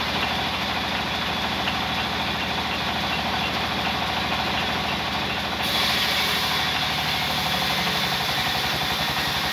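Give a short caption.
A large belt-driven sawmill band saw runs steadily while a long log is fed through it, sawing the timber. Its steady high whine runs over the machine's drone, with two brief knocks.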